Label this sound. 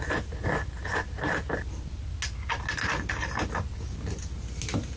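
wheel nut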